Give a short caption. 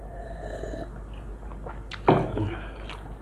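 People eating mutton kacchi biryani by hand, with chewing and mouth sounds.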